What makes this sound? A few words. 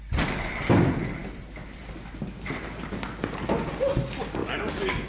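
footsteps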